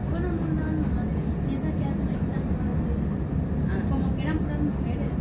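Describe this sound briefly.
Interior of a CTA 2600-series 'L' car running between stations: a steady rumble of wheels on the rails with a faint, even whine over it.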